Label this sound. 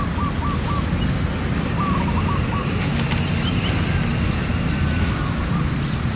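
bird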